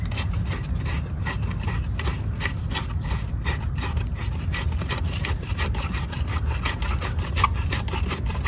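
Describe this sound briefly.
Plastic Gizzmo skimmer guard being screwed by hand into the threaded bottom of a pool skimmer: a steady run of short rasping scrapes as the threads turn, over a low rumble.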